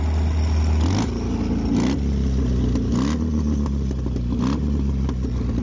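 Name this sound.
motorcycle engine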